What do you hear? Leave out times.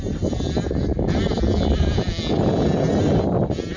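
Distant dirt bike engine on a motocross track.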